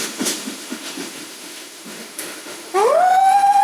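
About three seconds of near-quiet stage, then a single long howl like a dog's: it rises in pitch and then holds one note.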